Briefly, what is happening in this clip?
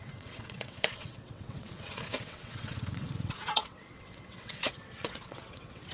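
Glass bangles clinking on a wrist in sharp, irregular clicks as hands tear and squeeze the fibrous pulp of ripe toddy palm fruit.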